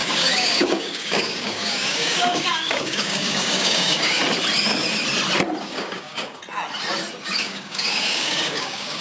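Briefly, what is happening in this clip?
Electric RC monster trucks racing, their motors whining and rising and falling in pitch as they speed up and slow down.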